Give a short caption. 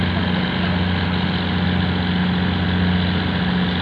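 A boat engine running steadily: a loud, low, even hum that wavers slightly.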